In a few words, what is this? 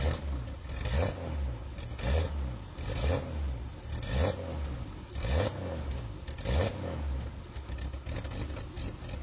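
car exhaust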